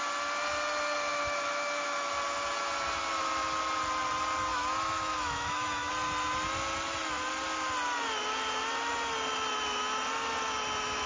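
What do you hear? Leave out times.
Makita corded electric chainsaw cutting through a thick log: a steady motor whine whose pitch sags several times as the chain bites into the wood.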